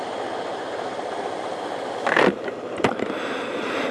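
Steady city street traffic noise, with a short loud rush of noise about halfway through and a single sharp click near the end.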